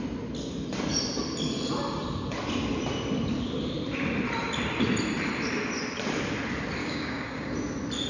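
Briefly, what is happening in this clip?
Badminton doubles rally on a wooden court: repeated sharp racket strikes on the shuttlecock and players' footfalls, echoing in a large hall over a steady murmur of voices.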